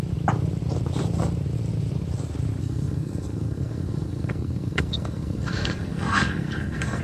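Rustling and light footsteps through bankside grass and weeds, with scattered short clicks and swishes over a steady low rumble.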